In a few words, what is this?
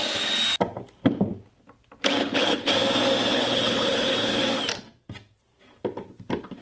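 power tools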